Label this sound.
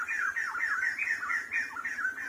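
animal call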